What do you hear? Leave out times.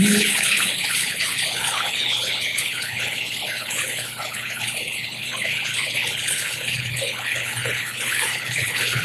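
Water pouring in a steady stream and splashing into fish tanks, a continuous hiss.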